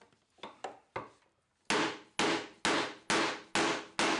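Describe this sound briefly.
Rubber mallet striking the laminated panels of a Volkswagen Westfalia cabinet to knock a piece loose from its joints. A few light taps come first.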